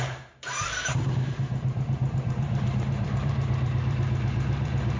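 Royal Enfield BS4 single-cylinder motorcycle engine being electric-started: the starter cranks in two short goes and the engine catches about a second in, then idles. The idle carries a tick-tick that sounds like tappet noise, which the mechanic traces to the charcoal canister (evaporative emission system) rather than the valve tappets.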